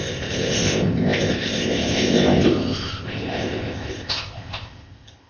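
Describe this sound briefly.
Small plastic and metal smartphone parts being handled during reassembly: a few light clicks from parts pressed into place.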